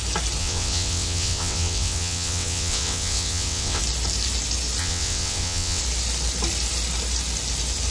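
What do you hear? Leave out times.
Chicken leg quarters, basted with chicken oil, sizzling on a hot grill grate: a steady hiss with scattered crackles.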